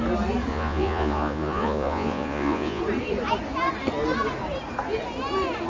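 Children playing: several children's voices calling and chattering, some high-pitched, with a low steady rumble for the first couple of seconds.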